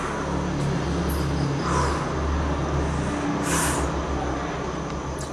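A low, steady motor-vehicle engine rumble, with a brief hiss about three and a half seconds in.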